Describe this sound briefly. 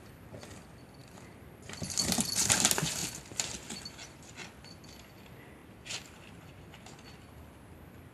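Thin plastic strapping strips from flyer bundles rustling and clattering in irregular bursts as a kitten bats, bites and drags them across the floor.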